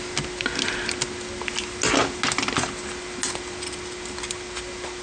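Light clicks and ticks of a screwdriver and a tiny screw against the sheet-metal chassis of a Ford 6-disc CD changer mechanism as the screw for a disc-gripping finger is removed, with the sharpest click about two seconds in. A faint steady hum underneath.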